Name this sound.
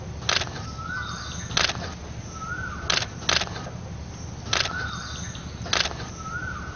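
camera shutter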